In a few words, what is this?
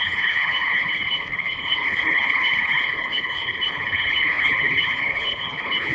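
tree frogs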